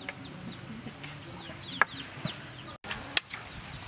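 Chickens clucking, with repeated high, falling chirps, and a few sharp clinks of a metal spoon against the stainless steel mixing bowl.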